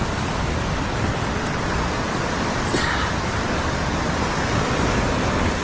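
Ocean surf breaking and washing over rocks below: a steady, continuous rush of white noise.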